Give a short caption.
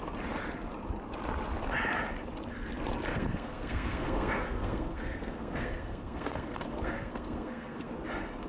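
Electric mountain bike rolling along a dirt and gravel trail: tyre noise and a steady low wind rumble on the microphone, with frequent clicks and rattles from the bike over the rough ground.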